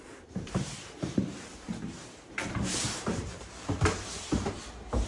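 Footsteps climbing bare wooden stairs, about two dull thuds a second. A brief hiss about two and a half seconds in.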